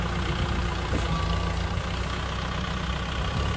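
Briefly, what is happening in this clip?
Kubota M6040 tractor's four-cylinder diesel engine running steadily.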